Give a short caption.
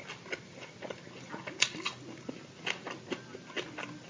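Close-miked chewing and eating sounds: irregular soft crunches and wet mouth clicks.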